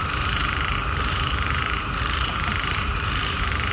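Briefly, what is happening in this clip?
Chorus of many swamp frogs calling together: rapidly repeated croaks layered over continuous calling, steady throughout.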